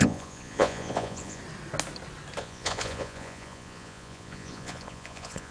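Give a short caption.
A few scattered sharp knocks and clunks of gear and wood being handled as chainsaws are stowed on a loaded log trailer.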